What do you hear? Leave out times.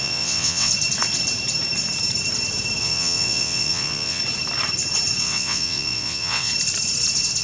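Steady insect chorus in the background.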